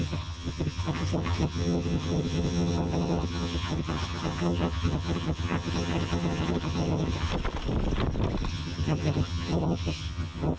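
Mountain bike riding down a dirt trail: tyres rolling over dirt and roots with many short knocks and rattles, and wind on the microphone.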